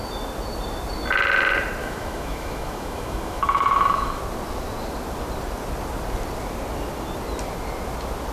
Morasko nature reserve, northerneast part - panned woodpeckers
two woodpekcer sitting very high, rapidly knocking their beaks against the tree trunk by turns.
Poznań, Poland